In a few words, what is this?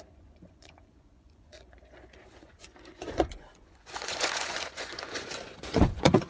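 paper wrapper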